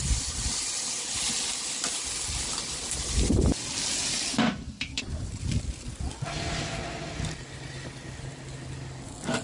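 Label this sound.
frying pan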